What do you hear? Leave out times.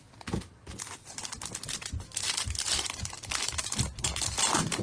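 Bowman Chrome trading-card pack wrappers crinkling and tearing as they are opened by hand. The cards inside are handled and shuffled.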